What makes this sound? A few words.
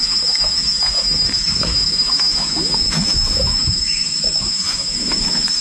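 insects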